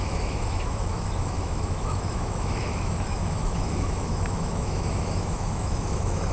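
Steady high-pitched insect chirping in an even, fast pulsing rhythm, likely crickets, over a low steady outdoor rumble.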